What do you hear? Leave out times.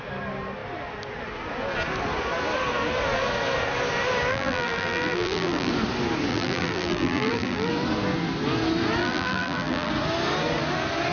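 A pack of kartcross buggies racing on a dirt track.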